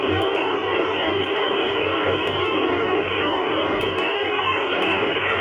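Steady, loud FM static from an Icom IC-705 receiving the PO-101 satellite's 145.900 MHz FM downlink: open-squelch noise while no station is transmitting through the satellite.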